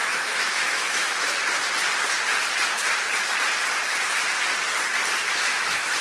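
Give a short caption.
Audience applauding.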